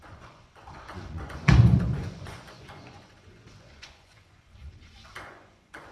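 Table tennis ball clicking off bats and the table during a rally, in short sharp knocks. There is one loud thud about one and a half seconds in.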